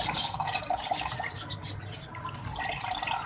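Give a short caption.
A thin stream of sardai liquid trickles and drips into an aluminium pot as a wet cloth bundle of ground almond-and-fennel paste is squeezed, the last of the juice being strained out. Many small, quick drip ticks.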